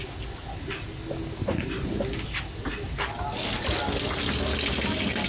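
Water running faintly into the washing machine's plastic wash tub, setting in about halfway through and growing louder toward the end, with a few small knocks before it.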